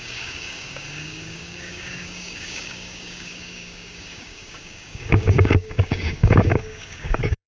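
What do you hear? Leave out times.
A jet ski's engine runs steadily at a distance, its pitch rising as it speeds away.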